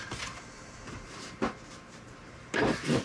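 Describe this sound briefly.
Handling noises from a cardboard collectible box and its paper certificate.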